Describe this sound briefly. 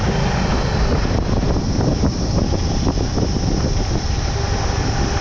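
Motorbike riding noise: a steady low rumble of wind buffeting the microphone mixed with the engine of a moving bike.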